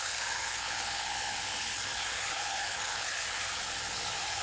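Sheep-shearing machine handpiece running steadily, its comb and cutter shearing wool from a sheep's neck.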